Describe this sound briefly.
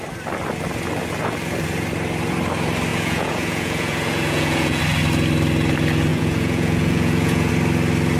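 Tractor engine running steadily as it drives a PTO-powered cone log splitter, with logs pressed onto the spinning screw cone.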